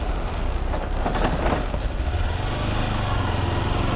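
Kawasaki Versys X300's parallel-twin engine running steadily at road speed, with wind rush over the rider's microphone. An oncoming van passes about a second in.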